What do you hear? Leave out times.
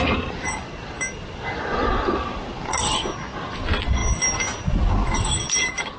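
Steel hydraulic cylinder rod being pushed and pulled out of its barrel by hand, with irregular metal knocks, clunks and scrapes.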